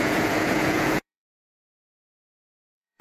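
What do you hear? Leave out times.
PVS-45 jet-flushed wire-cut EDM machine running, a steady mechanical hum with a faint high whine and the wash of coolant jets pouring over the workpiece.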